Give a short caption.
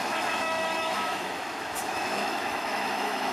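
Tatra 815 8x8 truck's diesel engine running steadily as the truck crawls over sand heaps.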